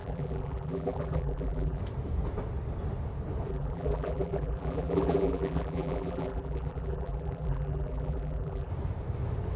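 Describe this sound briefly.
Electric commuter train running at speed, heard from inside the carriage: a steady low rumble of wheels on rails.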